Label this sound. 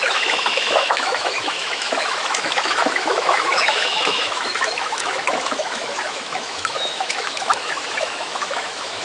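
lapping water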